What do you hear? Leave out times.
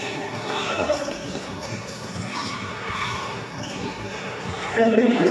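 Players and spectators calling out and chattering in a large hall during a futsal game, with thuds of the ball being kicked and bouncing on the court floor.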